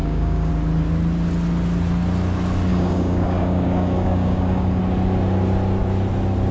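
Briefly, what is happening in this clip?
Boat's outboard motor running steadily under way, its pitch creeping slowly upward.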